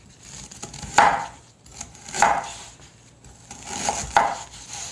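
Kitchen knife slicing through peeled ginger on a wooden cutting board: three sharp knocks of the blade hitting the board, the first the loudest, with softer slicing and scraping sounds between them.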